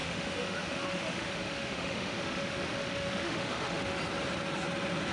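Steady noise of the electric air blowers that keep bounce-house inflatables up, with a faint steady hum, under a background of children's voices.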